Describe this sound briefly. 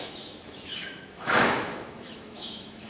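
Small birds chirping faintly and repeatedly.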